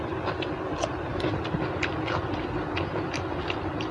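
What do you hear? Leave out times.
Eating by hand: chewing and many small irregular mouth and finger clicks as rice and chicken curry are mixed on a metal plate and eaten, over a steady low hum.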